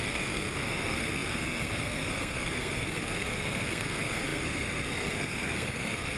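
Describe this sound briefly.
Helicopter in flight, heard as a steady, loud rush of engine and wind noise on the camera's microphone.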